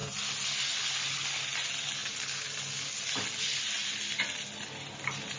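Onion, green pepper and garlic sizzling in a hot wok while a metal wok ladle stirs them, with a few light clinks of the ladle against the wok.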